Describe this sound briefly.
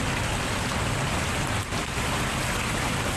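Shallow stream running steadily over its bed, an even rushing wash of water.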